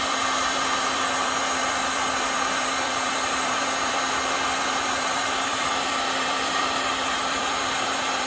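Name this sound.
heat gun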